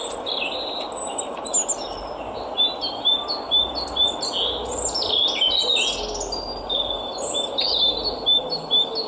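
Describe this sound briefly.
Small songbirds singing in bursts of rapid, high chirps and trills over a steady low background hum.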